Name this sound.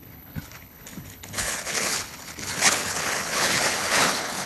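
tissue paper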